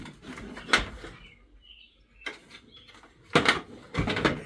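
A few light knocks and clicks of hard plastic wheel parts being handled, the loudest a little over three and a half seconds in, with a faint short chirp about two seconds in.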